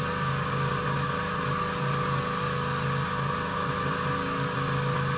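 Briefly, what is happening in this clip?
Pressure washer running steadily at a constant engine speed, with the hiss of the water spray over the drone of the engine.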